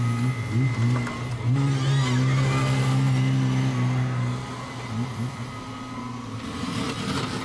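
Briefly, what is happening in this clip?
Diesel engines of heavy snow-removal machinery.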